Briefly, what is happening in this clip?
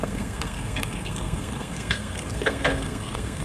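Cats eating rice and fish close up: scattered short wet chewing and smacking clicks over a steady low background rumble.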